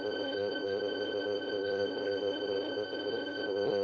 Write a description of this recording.
lo-fi sound of a tiny emergency speaker in the elevator. the buzz is not audible for a regular occupant of the elevator. one has to be curious and put their ear close to the speaker in order to listen to the sound and find out about its properties.